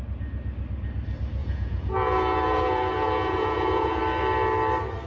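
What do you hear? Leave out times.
Amtrak GE Genesis diesel locomotive approaching and passing at speed, its engine rumble building steadily.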